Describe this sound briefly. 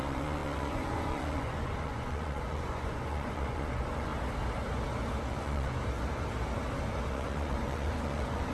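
Inside the cabin of a 2012 Jeep Wrangler with its 3.6-litre Pentastar V6 accelerating hard toward 100 mph.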